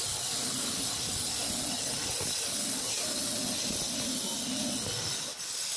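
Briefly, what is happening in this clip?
Handheld electric stone cutter with a diamond blade wet-cutting a granite slab: a steady, high grinding hiss of the blade running through the stone.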